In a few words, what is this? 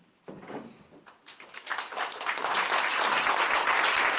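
applause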